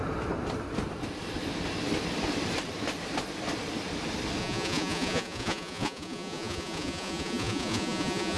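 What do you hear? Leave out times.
Passenger train coach wheels running on rails, heard through an open window.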